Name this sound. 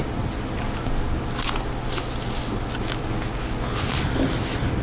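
paper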